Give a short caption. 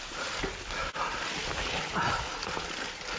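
Commencal Meta V4.2 mountain bike ridden down a forest dirt trail.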